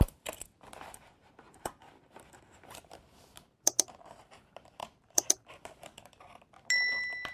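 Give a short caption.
Utility knife slitting the plastic blister of an action-figure card along its edge, making faint scratching and crinkling of the plastic.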